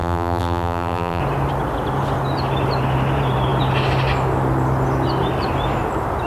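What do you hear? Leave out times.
Winter woodland ambience: small birds chirping on and off.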